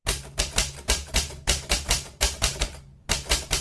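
Rapid typing on a computer keyboard, about five clacking keystrokes a second, with a short pause near the end.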